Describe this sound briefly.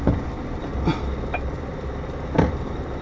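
Scania S520 V8 truck engine running at low revs, heard as a steady low rumble inside the cab, with several short knocks and clunks.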